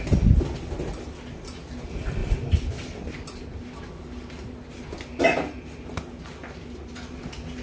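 A cockatiel gives short chirps at the start and about five and a half seconds in, over light clicks and low thumps from handling at a wire cage.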